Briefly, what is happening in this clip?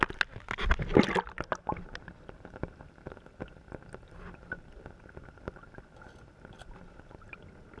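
Muffled water sloshing and gurgling around a camera dipped into shallow water, broken by a few louder splashy bursts.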